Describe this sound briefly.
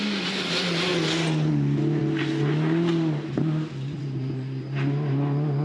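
A rally car's engine at high revs.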